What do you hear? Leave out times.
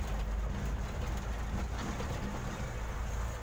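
Car engine and driving noise heard from inside the cabin, moving slowly over a rough dirt road.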